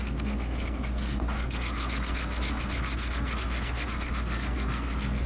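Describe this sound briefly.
Promarker alcohol marker nib rubbing over card in many short, repeated colouring strokes: a faint, scratchy hiss.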